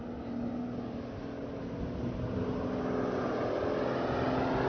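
A four-wheel-drive vehicle's engine running, growing steadily louder as it draws nearer.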